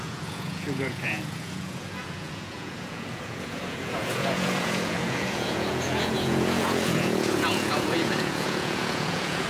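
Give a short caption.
Road traffic passing along the street.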